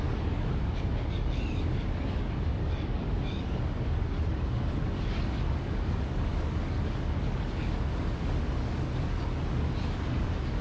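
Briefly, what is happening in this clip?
Passenger ferry under way: a steady rush of water and wind over a constant low rumble.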